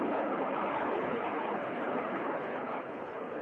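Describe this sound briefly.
Low-flying fighter jet passing through the valley: steady jet noise that slowly loses its top end and fades a little.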